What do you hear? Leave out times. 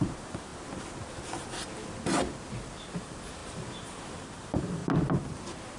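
Handling noises from an old bicycle frame and crankset being moved on a wooden work surface: scattered light rubs and knocks.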